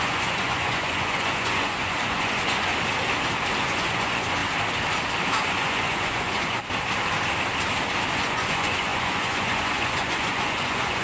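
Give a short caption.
Steady rain falling: an even, unbroken hiss of drops.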